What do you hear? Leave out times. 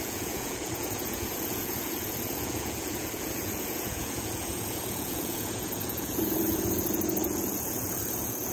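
Steady rushing of a small creek waterfall spilling over a rock ledge, with a few dull thumps.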